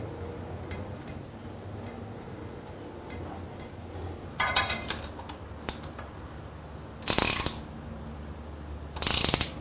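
Socket ratchet clicking in three short bursts, about five, seven and a half and nine and a half seconds in, as it winds the gearbox drain plug home, with a few faint clicks before.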